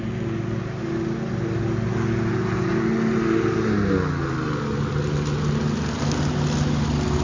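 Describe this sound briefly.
Scag Tiger Cat II zero-turn mower with its leaf-bagging blower running steadily.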